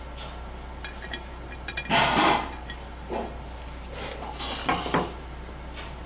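Small metal parts of a Stromberg 97 carburetor and hand tools clinking and clattering on a workbench as they are handled during reassembly, with a louder clatter a little after one and a half seconds in and two sharp clicks about four and a half seconds in.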